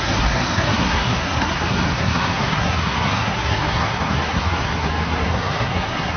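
Steady rushing noise from the flight simulator ride's sound system, the sound of falling water and rushing air as the flight passes waterfalls.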